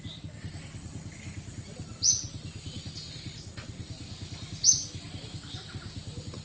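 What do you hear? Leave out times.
A bird chirping.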